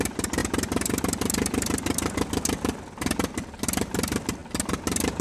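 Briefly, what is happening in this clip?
Propeller aircraft's piston engine running with a rapid, even firing beat.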